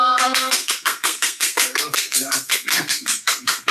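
Quick, even hand clapping, about seven claps a second, starting just under a second in, after a held vocal note that ends there.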